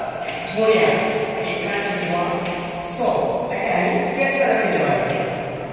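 A man talking continuously.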